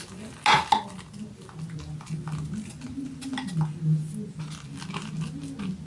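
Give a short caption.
Shaving brush with a resin handle whipping soap lather in a textured lathering bowl.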